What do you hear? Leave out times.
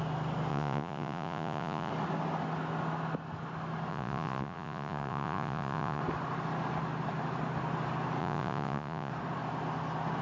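Vehicles running at highway speed, picked up from a moving car: a steady low engine drone over constant road and wind noise.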